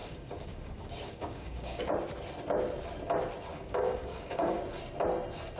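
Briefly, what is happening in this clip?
Hand ratchet with a 13 mm socket working a bolt loose.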